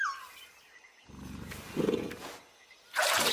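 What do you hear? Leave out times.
Alligator growling low.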